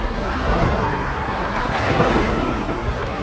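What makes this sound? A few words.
ocean waves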